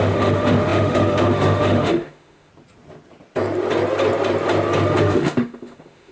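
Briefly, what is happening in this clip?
Electric domestic sewing machine stitching in three short runs.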